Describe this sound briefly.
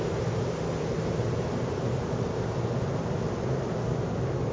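Steady ambient noise on an offshore drilling rig's deck: a constant hiss with a low hum beneath it, unchanging throughout.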